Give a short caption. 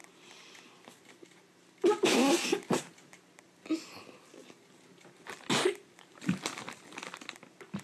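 Muffled huffs and cough-like sputters from a boy whose mouth is stuffed with marshmallows, in short sudden bursts.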